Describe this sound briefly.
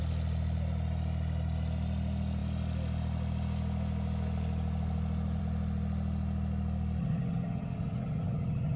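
Farm tractor's diesel engine running steadily at constant speed as the tractor circles.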